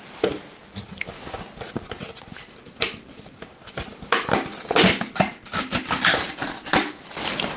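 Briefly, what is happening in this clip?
A tube-shaped Lay's chip canister being handled and opened close to the microphone.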